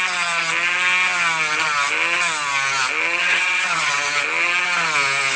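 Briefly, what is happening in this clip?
Dremel rotary tool running at high speed.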